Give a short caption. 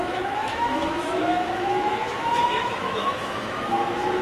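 Mitsubishi GTO VVVF inverter and traction motors of a JR 209-500 series train accelerating.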